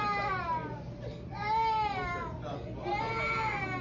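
A baby crying in about three long, wavering wails, one after another.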